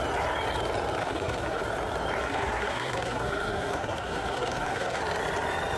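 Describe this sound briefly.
Electric motor and gearbox of an MN128 RC crawler whining steadily as it drives through mud and water, its rear wheels not turning because the rear differential is broken. The level changes several times.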